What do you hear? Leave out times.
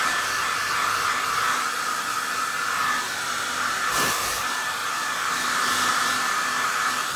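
Hair dryer running steadily: an even rush of blown air with a constant high whine from its fan motor.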